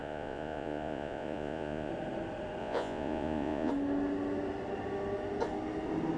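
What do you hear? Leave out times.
JR East E233-5000 series electric train accelerating, heard from inside the passenger car: the traction motor whine rises steadily in pitch and the running noise grows louder.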